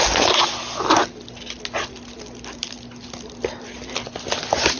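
Brown paper mailer envelope being torn open and crinkled in the hands, loudest in the first second or so, then quieter scattered rustles and clicks as it is handled.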